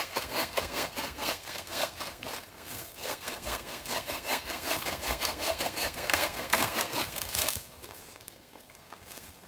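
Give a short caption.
Wooden-frame bow saw cutting through a fallen log in quick, even back-and-forth strokes.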